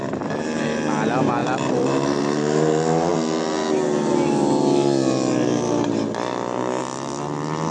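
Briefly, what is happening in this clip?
Several 150 cc racing motorcycles running around the track, their engine notes repeatedly falling and rising in pitch as the bikes rev through the corners and go past.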